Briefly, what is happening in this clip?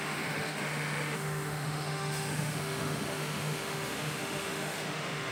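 Woodmaster WM-150NC CNC tenon milling machine running, a steady motor hum under a constant rushing machine noise.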